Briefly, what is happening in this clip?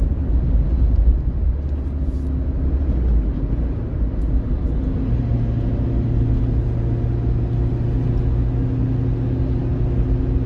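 Car engine and tyre rumble heard from inside the cabin while cruising on a highway.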